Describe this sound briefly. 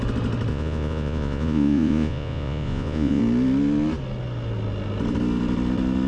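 Dirt bike engine running while riding along a trail, rising in pitch as it revs up several times between stretches of steady running, with wind and tyre noise throughout.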